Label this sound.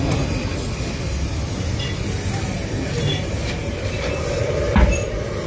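engine block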